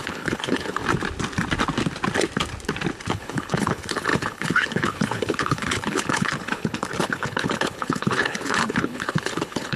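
Hooves of loaded pack mules clopping on a rocky dirt trail as they walk uphill, an uneven run of knocks with one louder knock a little under two and a half seconds in.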